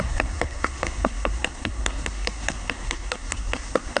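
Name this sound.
spoon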